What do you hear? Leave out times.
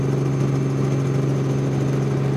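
Helicopter engine and rotor noise heard from inside the cabin in flight: a steady, even drone with a strong low hum.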